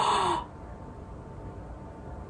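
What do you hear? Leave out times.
A woman's shocked, voiced gasps.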